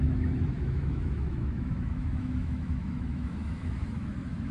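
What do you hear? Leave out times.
Steady low rumble of city road traffic, with an engine hum that comes and goes.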